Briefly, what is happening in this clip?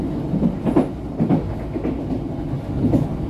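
Passenger train's carriage wheels running on the rails: a steady rumble with scattered clicks and knocks at rail joints and points.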